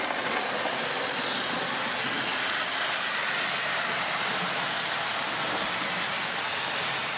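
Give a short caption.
Several model trains running round a layout: a steady whirring, rattling noise of motors and wheels on track.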